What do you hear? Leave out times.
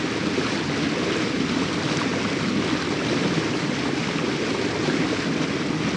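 Sailboat motoring across a flat calm: a steady low drone from the auxiliary engine, with water rushing along the hull and some wind on the microphone.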